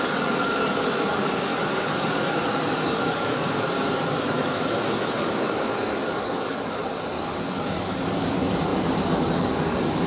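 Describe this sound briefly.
Steady rushing roar of aircraft jet-turbine noise on an airport apron.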